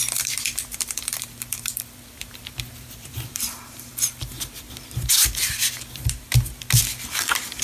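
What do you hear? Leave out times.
Cardstock and patterned paper being handled and pressed down on a cutting mat: scattered rustles, light taps and a few soft thumps, over a faint steady low hum.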